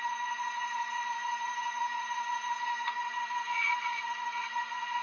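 Wood lathe running with a steady, high-pitched electrical whine that pulses gently. A few faint clicks and a brief scratchy patch come about three and a half seconds in.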